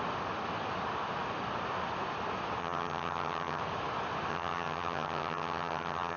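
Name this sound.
ambient noise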